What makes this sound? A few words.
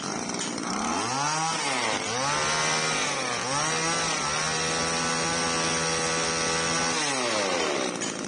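brush cutter engine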